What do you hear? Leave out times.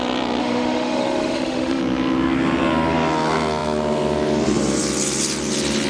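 Autocross buggy engines revving hard, their pitch rising and falling as the cars accelerate and lift through the corners on a dirt track.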